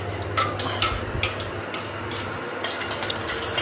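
A metal spoon stirring in a cooking pan, with irregular light clinks and scrapes against the pan's side.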